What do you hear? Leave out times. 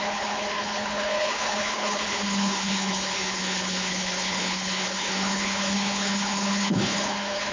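Steady electric motor hum with an even hiss over it, like a fan or blower running.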